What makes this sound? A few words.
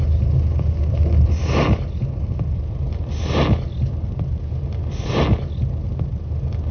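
vinyl record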